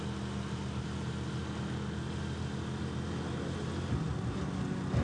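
Motor vehicle engine running with a steady low hum, its note shifting higher near the end, with a few light knocks from the road traffic a little before.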